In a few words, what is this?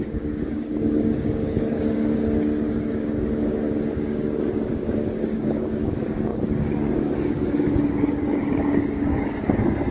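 engine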